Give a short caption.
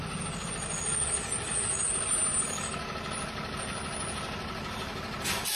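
A fork clinking and scraping on a plate, with a dog eating.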